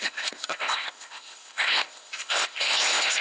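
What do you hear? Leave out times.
Folding engine hoist with an engine hanging from it being pushed across a concrete floor.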